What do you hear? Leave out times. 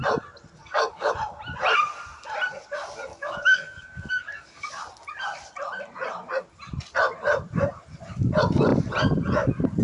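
Dog barking and yipping in many short calls throughout, with several stretches of low rumbling noise.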